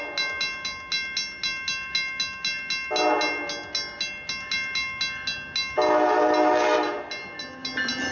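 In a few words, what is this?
train horn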